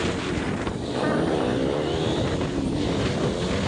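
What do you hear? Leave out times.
KTM 200 Duke's single-cylinder engine running as the motorcycle rides at low speed, its pitch rising and falling with the throttle, with wind buffeting the microphone.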